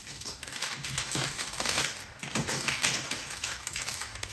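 Foil wrapper of a Pokémon trading-card booster pack being torn open and crinkled by hand, a quick run of crackles.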